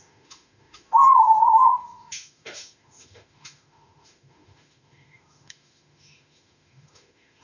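Zebra dove (perkutut) giving one wavering coo, a little under a second long, about a second in, followed by a few faint clicks.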